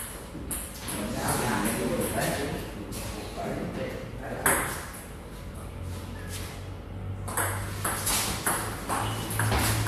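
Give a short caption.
Table tennis ball being hit back and forth in rallies: sharp clicks of the plastic ball off the paddles and the table, with people talking between strokes.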